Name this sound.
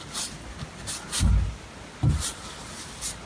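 hand brushing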